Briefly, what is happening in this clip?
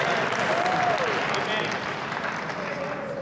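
A church congregation applauding, with a few voices calling out early on, the applause fading steadily away.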